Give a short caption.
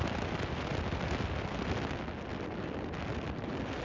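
Wind blowing across the microphone aboard a moving ferry.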